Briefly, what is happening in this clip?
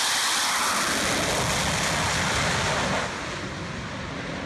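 F/A-18 jet engines at full power on an aircraft carrier catapult, first with a steady whine.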